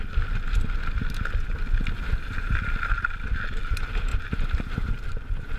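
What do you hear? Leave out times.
Mountain bike riding along a dirt single track, heard from a chest-mounted camera: constant wind buffeting the microphone and a low rumble of the tyres on the trail, with small clicks and rattles from the bike over bumps.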